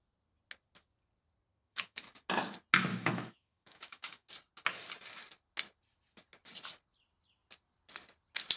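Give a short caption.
Tape pulled off its roll and handled in scattered short bursts of peeling and rustling.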